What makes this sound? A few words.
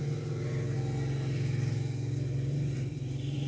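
hum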